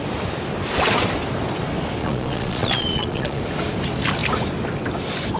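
A spinning rod swishing through the air as the lure is snapped on the retrieve. There is one sharp swish about a second in, then fainter ones later, over a steady hiss of wind and water.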